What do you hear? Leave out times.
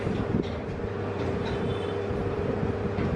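Steady machine hum with two constant tones, a low one and a mid one, and scattered light clicks and knocks over it.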